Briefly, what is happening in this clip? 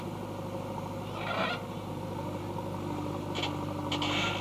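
JCB backhoe loader's diesel engine running steadily as the backhoe digs mud and swings round to load it into a tractor trolley, with scattered short knocks from the bucket and arm.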